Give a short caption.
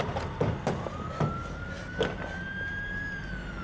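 A siren wailing in one slow rise and fall of pitch over a low steady rumble.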